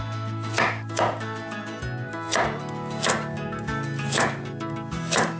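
Chef's knife chopping carrots on a wooden cutting board: about eight separate chops at an uneven pace, each a sharp knock of the blade going through the carrot onto the wood.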